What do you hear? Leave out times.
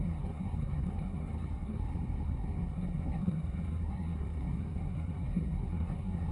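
Off-road vehicle engine idling steadily, heard close up through a camera mounted on its hood.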